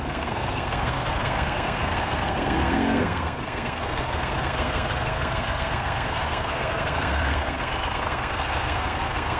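Two-stroke dirt bike engine running steadily at low revs while the bike picks its way over rocky ground, with a short rev about two and a half seconds in.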